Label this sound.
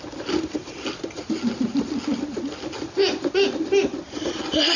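chewing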